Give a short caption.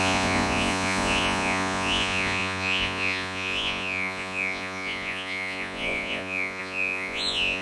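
A songbird singing.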